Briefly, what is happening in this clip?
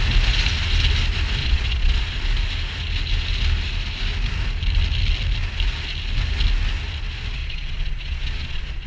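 Wind rushing over a motorcycle-mounted camera's microphone.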